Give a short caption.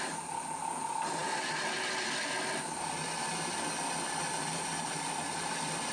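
Drill press running a worn hole saw through carbon fibre sheet: a continuous grinding rasp over a steady hum, swelling and easing several times.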